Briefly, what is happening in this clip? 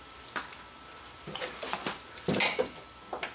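Hand socket ratchet clicking in quick runs while undoing small 10 mm bolts on a car's plastic fender liner, with scattered knocks and clicks of the tool against the fittings.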